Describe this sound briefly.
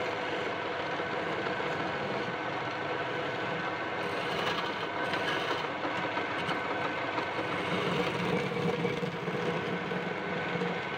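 Wood lathe running steadily while a flat hand-held turning tool scrapes against the spinning wooden spindle, smoothing its turned profile.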